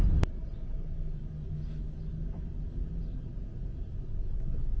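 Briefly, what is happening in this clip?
Low road and wind rumble of a moving car, heard from inside the car.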